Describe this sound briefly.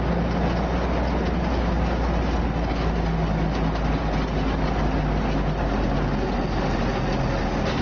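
Vintage military Jeep heard from on board while driving: engine running with road, wind and rattle noise.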